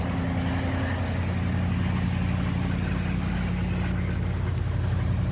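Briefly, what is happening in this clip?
Buick 430 cubic-inch V8 idling steadily and running smoothly.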